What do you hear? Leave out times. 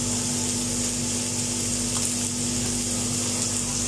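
A pressed layer of cooked rice frying in oil in a nonstick frying pan, with a steady sizzle as the underside crisps into a scorched-rice crust (cơm cháy). A steady low hum runs underneath, and a few faint clicks come at scattered moments.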